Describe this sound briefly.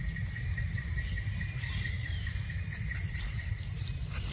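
Forest insects keep up a steady high-pitched chorus.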